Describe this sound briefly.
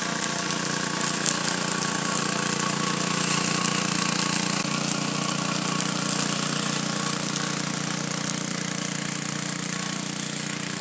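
Walk-behind rotary lawn mower engine running steadily while cutting grass.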